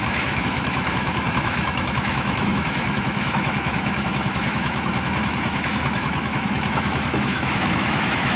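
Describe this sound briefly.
Engine of a building-site concrete mixer and bucket hoist running steadily, with a fast, even beat.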